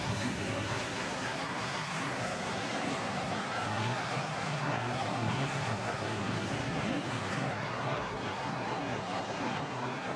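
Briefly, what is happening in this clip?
A pack of dirt-track late model race cars with V8 engines racing on the oval. Several engines overlap, their pitch rising and falling as the cars come off and into the turns.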